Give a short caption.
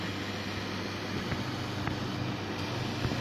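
Dual-head laser cutting machine running while it cuts cardboard.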